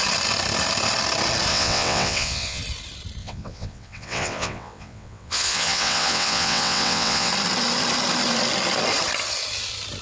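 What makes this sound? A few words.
electric chainsaw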